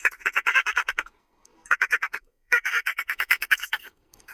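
Dolphins making burst-pulse calls: rapid trains of clicks running together into buzzing calls, in four short bursts with brief gaps between them.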